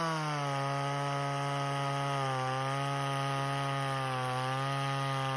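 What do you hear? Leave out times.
Stihl MS170 two-stroke chainsaw, running on an aftermarket HIPA carburetor, cutting through a dead fir log at full throttle.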